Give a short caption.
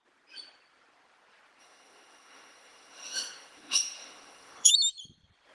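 Parrot giving short, sharp calls, about six in all, scattered and uneven.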